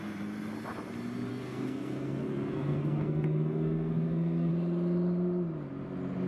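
McLaren P1 GTR's 3.8-litre twin-turbo V8 pulling away, its engine note climbing in several steps, then dropping about five and a half seconds in.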